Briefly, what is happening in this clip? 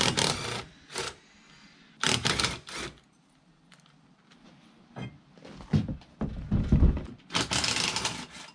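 Clatter and knocks of hand tools and metal parts being handled, in about five short bursts.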